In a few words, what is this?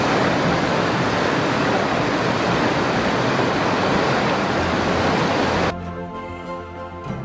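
stream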